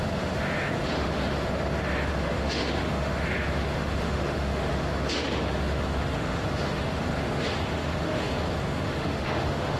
Soundscapes > Urban
052 DMBPARK CONSTRUCTION-NOISES DUCKS PIGEONS
birds, construction, pigeons